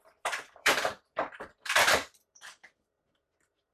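A handful of short sharp clacks and knocks from cardboard packaging being handled, about five of them over the first three seconds.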